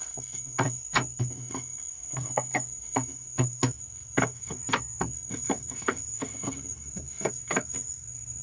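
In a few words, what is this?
insect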